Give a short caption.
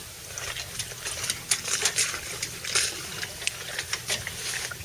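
Small waves lapping and trickling against a sailboat's hull, with irregular little splashes and patters throughout, over a faint steady low hum.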